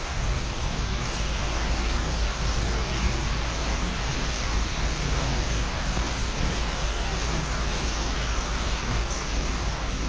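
Heavy rain falling steadily at sea, a dense even hiss of drops on the ship and the water, with a deep rumble underneath that comes up about half a second in.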